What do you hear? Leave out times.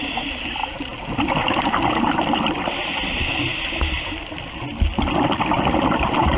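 Underwater scuba breathing through a regulator.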